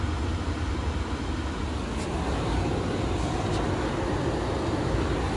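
2010 Holden Commodore's 3.0-litre V6 petrol engine idling steadily, heard from inside the cabin, with a couple of faint clicks.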